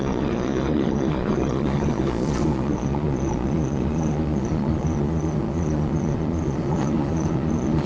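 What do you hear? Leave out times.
1997 Land Rover Discovery's engine running steadily at low revs as it crawls through snow in low range with the diff locked.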